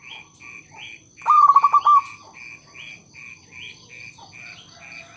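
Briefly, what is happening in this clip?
Zebra dove (perkutut) cooing in short, loud phrases of staccato coos, about ten in all.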